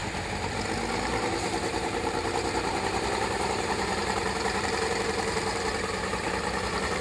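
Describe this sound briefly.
Praga V3S trial truck's engine working hard under load off-road.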